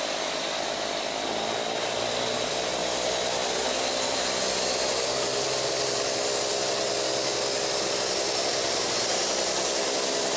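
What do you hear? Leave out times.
A sand barge's diesel engine running steadily as the loaded barge passes close by, its pitch shifting slightly now and then, over a hiss of water churning between the hull and the wall.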